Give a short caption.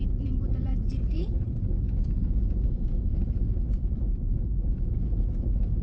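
Steady low rumble of a car driving, heard from inside the cabin.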